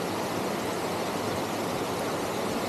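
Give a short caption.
Steady rush of a mountain waterfall stream.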